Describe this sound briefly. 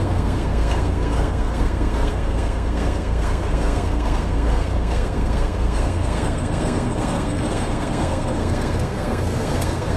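Diesel railcar heard from its driving cab, its engine and running gear making a steady low drone.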